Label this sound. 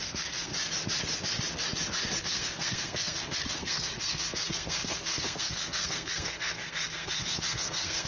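scraper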